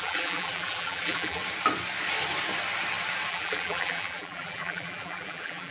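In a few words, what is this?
frying pan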